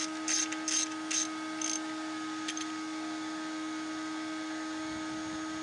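Ratchet wrench clicking in short, even strokes, about two or three a second, as it backs out the 17 mm hex fill plug on the manual transmission. The clicking stops about two seconds in. A steady hum runs throughout.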